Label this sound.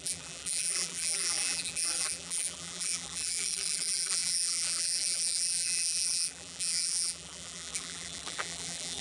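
rotary tool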